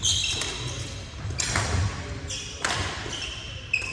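Badminton rally on a hardwood gym court: a few sharp racket-on-shuttlecock hits about a second apart, with short high-pitched sneaker squeaks on the floor, in a reverberant hall.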